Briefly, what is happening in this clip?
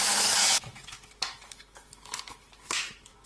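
Electric hand blender with a whisk attachment running in an enamel pot, beating egg yolks with powdered sugar.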